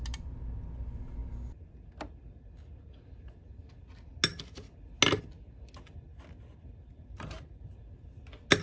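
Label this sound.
potentiometer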